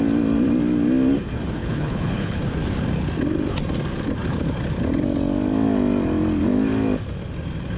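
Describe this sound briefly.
Off-road dirt bike engine revving up and down in repeated bursts as the throttle is opened and closed, over a steady low rumble.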